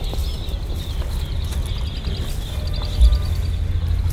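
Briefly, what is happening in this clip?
Outdoor background.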